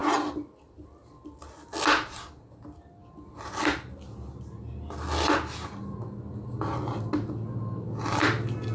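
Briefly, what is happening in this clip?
A kitchen knife chopping onion on a cutting board.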